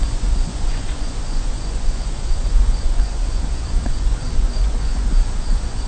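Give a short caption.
High, evenly pulsing trill of insects such as crickets, over a low steady rumble.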